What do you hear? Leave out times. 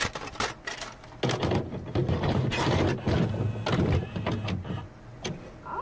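VHS-style glitch intro effect: irregular bursts of static and mechanical clicks like a tape deck running.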